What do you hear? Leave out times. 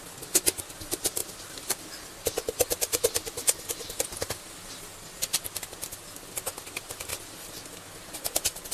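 A fork pricking a whole raw chicken on a wooden cutting board: quiet, irregular clicks and taps as the tines go through the skin and knock the board, with soft handling of the bird between them.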